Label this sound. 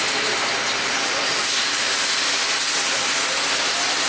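frying food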